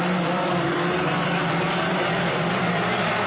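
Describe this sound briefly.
WISSOTA Mod 4 four-cylinder dirt-track race cars running at racing speed, their engine note rising and falling in long sweeps as the cars go down the straights and through the turns.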